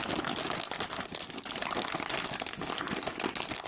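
Foil blind-bag wrapper crinkling and crumpling in the hands close to the microphone: a dense, irregular run of crackles.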